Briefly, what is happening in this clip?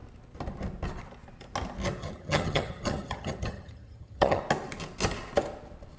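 A scraper blade scraping grime off a refrigerator's water dispenser hose.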